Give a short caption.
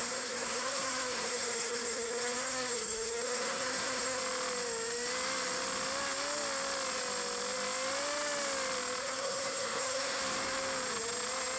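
Quadcopter's brushless motors and propellers whining loudly and continuously, close to the onboard camera's microphone, the pitch wavering up and down as the throttle changes in flight.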